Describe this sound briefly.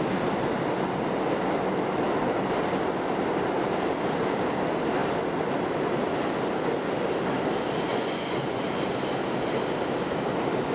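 New York City subway train running through a tunnel with a steady rumble of wheels on rail.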